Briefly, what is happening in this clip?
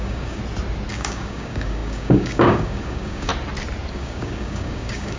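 Hands handling a clear ornament and its holly sprig on a tabletop: scattered light clicks and taps over a steady room hum.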